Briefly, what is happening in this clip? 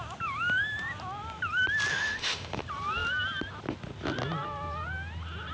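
Newborn puppies whimpering and crying: many overlapping high, wavering cries that rise and fall without a break.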